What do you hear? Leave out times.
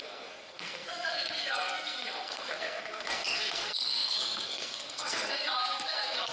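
Futsal play in a gymnasium: indoor shoes squeaking on the wooden floor in many short, high chirps, and the ball being kicked with sharp knocks.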